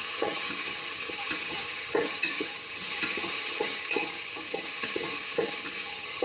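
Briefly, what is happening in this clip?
Chopped onion, garlic and tomato sizzling in oil in a stainless steel pan, stirred now and then, with scattered clicks and scrapes of the utensil against the metal over a steady frying hiss.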